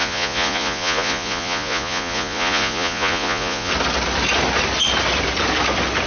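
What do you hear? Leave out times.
Replica Climax geared steam locomotive moving off with a short log train.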